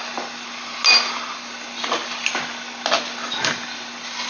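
Small tools handled on a wooden cutting board: a sharp metallic clink about a second in, then a few faint taps and scrapes as a hobby knife trims a small piece of rubber.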